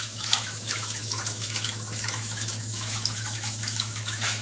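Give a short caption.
Water sheeting down the glass panel of a water-wall fountain and splashing and trickling into a pebble-filled basin, with a steady low hum underneath.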